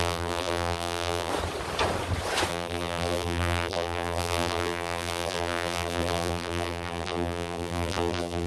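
Outboard motor running steadily as the boat travels at speed, a low hum under heavy wind buffeting on the microphone and rushing water from the wake and hull.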